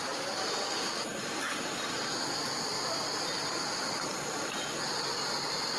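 Insects drone steadily at a high pitch, dropping out briefly about one and a half seconds in. A few faint clicks sound over it.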